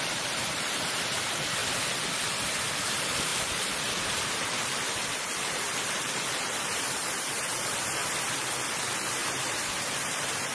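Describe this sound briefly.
Water of a rocky stream rushing steadily as it cascades in small waterfalls over boulders.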